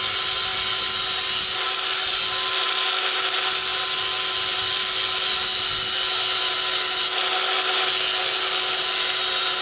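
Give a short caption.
Angle grinder with a flap disc running steadily, grinding metal on a gearbox part to thin it down.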